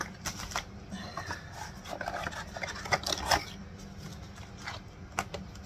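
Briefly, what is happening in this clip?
Packaging being handled: plastic wrapping rustling and crinkling, with scattered light taps and clicks of the cardboard box and pad set on the tabletop.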